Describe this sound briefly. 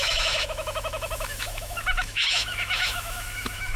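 Satin bowerbird calling: short sharp notes.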